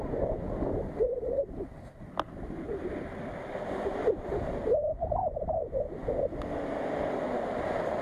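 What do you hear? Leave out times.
Nissan Patrol off-roaders wading through a shallow river: water churning and splashing around the wheels over the engines running, with wind buffeting the microphone.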